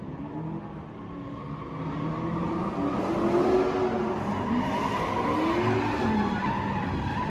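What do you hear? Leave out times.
A drift car's engine revving up and down over and over.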